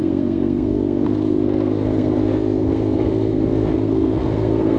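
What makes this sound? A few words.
dirt bike engine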